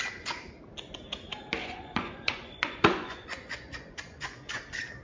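An irregular run of sharp clicks and taps, several a second, with one louder knock about two and a half seconds in.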